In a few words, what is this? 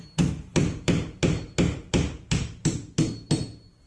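hammer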